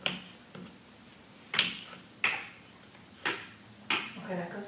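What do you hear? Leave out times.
Wall switch for a ceiling fan clicked sharply several times without the fan starting, with quiet talk underneath.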